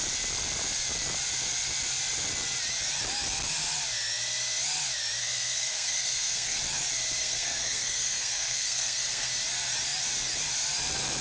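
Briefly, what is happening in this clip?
Quadcopter drone's electric motors and propellers whining loud and close from the onboard camera, the pitch wavering up and down with the throttle.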